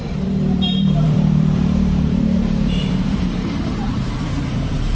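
Steady low rumble of a motor vehicle's engine running, swelling about half a second in and holding, in the manner of road traffic.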